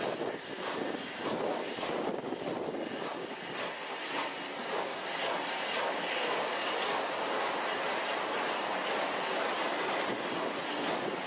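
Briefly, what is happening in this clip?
Steam locomotive working hard as it pulls a train of coaches away, its exhaust beats sounding over a steady hiss of steam.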